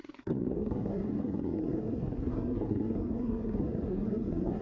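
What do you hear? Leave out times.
MV-22B Osprey tiltrotor hovering.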